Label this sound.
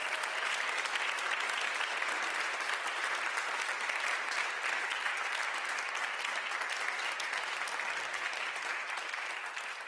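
audience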